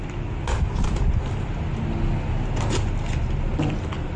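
A knife slitting packing tape on a cardboard box, with scrapes and several sharp knocks as the box is handled. The loudest knock comes near the end as the box is turned.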